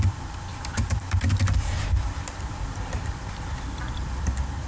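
Typing on a computer keyboard: a quick run of keystrokes in the first two seconds, then only a few scattered taps.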